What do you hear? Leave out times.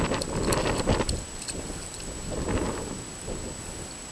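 Water splashing and pouring from a toddler's plastic cup into a small inflatable wading pool, in three bursts, over a low steady rumble.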